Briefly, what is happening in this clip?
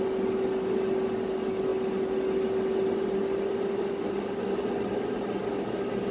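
Steady engine noise during an airliner pushback, from the pushback tug's engine and the Boeing 787-9's auxiliary power unit.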